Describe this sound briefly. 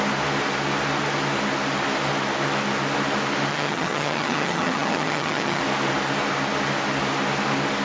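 Electric fan running steadily: an even rush of moving air over a low, constant motor hum.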